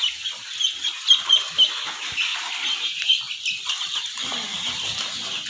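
Young Australorp chicks peeping: rapid, short, high chirps, several a second, loudest about one and a half seconds in.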